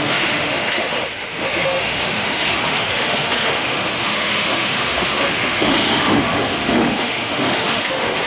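Factory-floor din of flywheel-driven mechanical power presses stamping sheet-metal lamp parts: a steady loud machine clatter full of quick metallic knocks.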